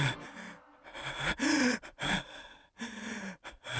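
A person gasping and breathing heavily in short, ragged breaths, some of them voiced, about two a second with brief silences between.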